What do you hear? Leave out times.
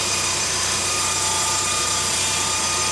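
Tractor-driven circular saw bench running and ripping long boards: a loud, steady machine sound with the tractor engine's low hum beneath and the blade's tone wavering.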